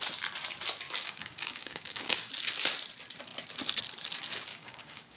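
Clear plastic wrapping crinkling in quick, irregular rustles as it is handled and pulled off a cardboard gift box of diyas.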